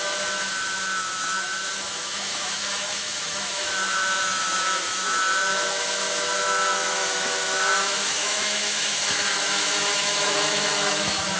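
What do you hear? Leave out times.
Digitech JAF hexacopter's six brushless motors and 11-inch Graupner propellers whirring in flight, a steady hum whose pitch keeps wavering up and down as the motors speed up and slow down.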